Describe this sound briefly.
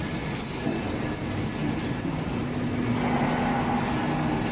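Steady mechanical noise and hiss of a welding H-beam fabrication machine running.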